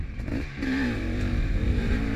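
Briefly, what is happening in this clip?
Dirt bike engine revving up and down again and again as the rider accelerates and eases off through the turns, with heavy wind rumble on the microphone.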